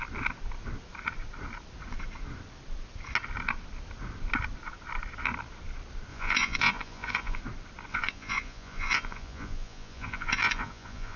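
Spinning fishing reel being cranked in short spells to retrieve a lure, a rasping whir broken up by sharp clicks and knocks of the rod and reel being handled; the loudest clicks come about 6.5 and 10.5 seconds in.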